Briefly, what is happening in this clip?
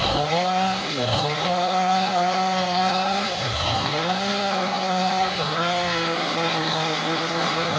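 Two-stroke chainsaw cutting into a tree trunk.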